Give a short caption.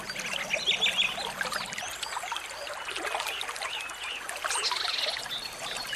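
Small songbirds calling over a steady rush of running water: sharp high whistles sliding downward, quick series of chips and buzzy trills.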